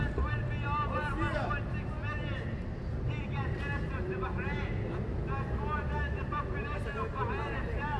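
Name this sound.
conversation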